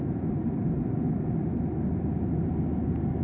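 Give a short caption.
Steady drone of a jet airliner in flight, heard inside the cabin: engine and airflow noise, deep and unchanging.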